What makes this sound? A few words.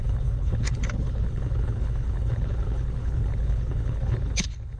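rifle shot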